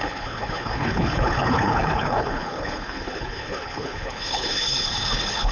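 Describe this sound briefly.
Underwater scuba breathing through a diving regulator.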